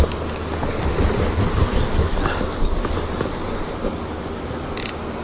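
Handling noise on a boat-mounted action camera: a low rumble with irregular knocks as a hand and sleeve work close to it, then two sharp clicks about half a second apart near the end.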